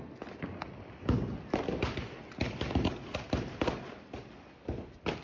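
Firecrackers bursting in a quick, irregular run of sharp bangs, some louder and some fainter, the loudest cluster between about one and three seconds in.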